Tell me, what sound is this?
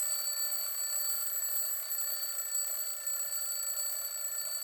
Sound effects > Objects / House appliances
ALRMClok-Blue Snowball Microphone, CU Windup, Ringing Nicholas Judy TDC
A wind-up alarm clock ringing.
alarm, Blue-brand, clock